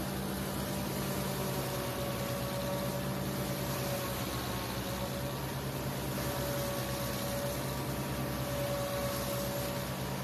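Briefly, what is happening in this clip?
Massey Ferguson tractor's diesel engine running steadily under load, driving a JF C120 AT forage harvester chopping elephant grass. A wavering whine rides over the low drone.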